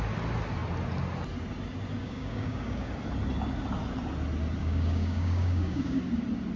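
City street traffic at an intersection: the low, steady hum of vehicle engines, growing louder about four and a half seconds in.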